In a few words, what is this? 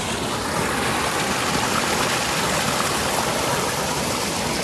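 stream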